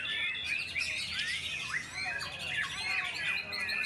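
White-rumped shama (murai batu) singing a fast, unbroken stream of varied whistles, sweeps and trills, with notes overlapping as other contest birds sing around it.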